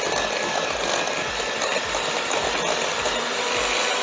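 Electric hand mixer running steadily, its beaters creaming softened butter in a glass bowl.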